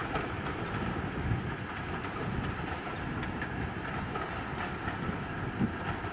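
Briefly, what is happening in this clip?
Steam-hauled passenger train rolling past along the line, with a steady rumble and its wheels clicking over the rails.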